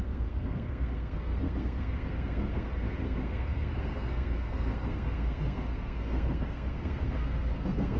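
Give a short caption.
JR East Musashino Line electric commuter train running at speed, heard from inside the carriage.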